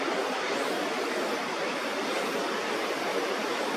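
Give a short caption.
Water pouring over a river weir in a steady, loud rush, the flow swollen to its fullest after a typhoon.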